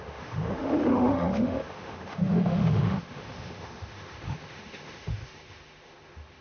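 A large wild animal roaring twice, deep and rough, in the first half, with water splashing as a hippo charges lions through shallow water. Quieter splashes follow.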